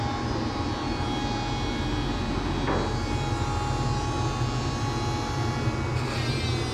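Cordless Dremel rotary tool running at a steady high whine while grinding a small dog's toenails, with a brief tap about two and a half seconds in and the whine wavering near the end.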